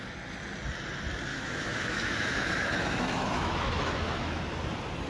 Soundscapes > Urban
auto12 copy
car, vehicle